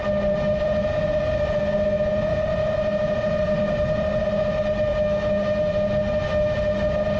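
Motors and propellers of a GepRC MOZ7 seven-inch long-range FPV quadcopter heard from the onboard camera: a steady whine that holds one pitch at a constant throttle, over a rough rush of wind on the microphone.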